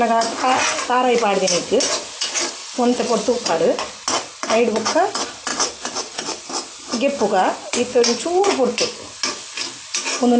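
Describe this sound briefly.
A spatula stirs and scrapes diced potatoes in masala around a hot pan. The food sizzles, the spatula clicks repeatedly against the pan, and the scraping makes squeaks that waver up and down in pitch.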